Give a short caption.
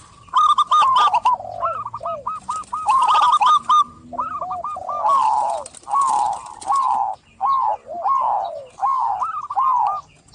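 Zebra dove (perkutut) cooing loudly in repeated phrases of short, falling notes.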